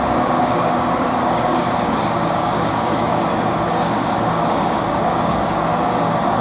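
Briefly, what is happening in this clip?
John Deere 10A hammer mill running steadily, belt-driven by a tractor engine under load, as ears of corn are fed in and ground into feed.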